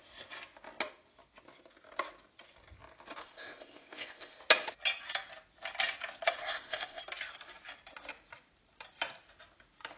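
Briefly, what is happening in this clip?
Irregular clicks, knocks and rattles of a boiler's plastic PCB control unit and its metal mounting bracket being handled and moved, with a few sharper knocks scattered through.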